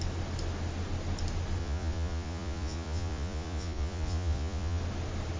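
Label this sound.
computer mouse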